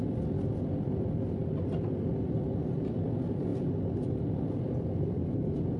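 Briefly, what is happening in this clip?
Steady roaring rumble of workshop equipment running without a break.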